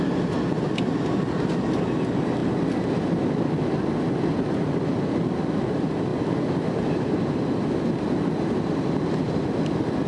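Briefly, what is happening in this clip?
Steady cabin noise inside an Airbus A300 rolling on the ground at low thrust: a constant low rumble from the engines and the wheels on the pavement, with a faint steady high whine, and no spool-up to takeoff power.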